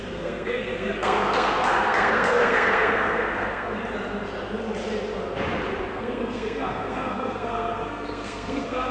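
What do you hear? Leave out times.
Echoing sports-hall ambience during a basketball timeout: faint, indistinct voices with occasional basketball bounces on the wooden court.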